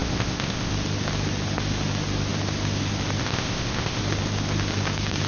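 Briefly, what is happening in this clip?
Steady hiss with a low mains-like hum and scattered faint crackles: the noise floor of an old film soundtrack. No distinct aircraft sound stands out.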